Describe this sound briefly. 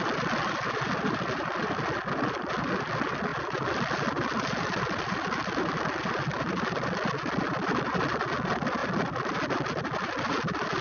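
Steady rushing noise aboard a moving Seastreak passenger ferry.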